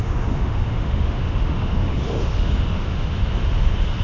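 Wind buffeting the microphone, a steady low rumble that flickers rapidly, with a faint short note about two seconds in.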